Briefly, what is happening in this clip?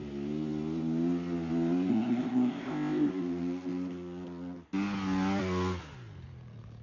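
Flat track motorcycle's engine revving up hard and backing off again and again as it laps a dirt oval. The pitch climbs on the straights and drops into the turns, and it is loudest as the bike passes close, several times over.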